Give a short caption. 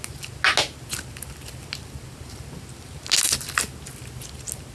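Glossy slime being peeled and pulled out of a plastic egg container.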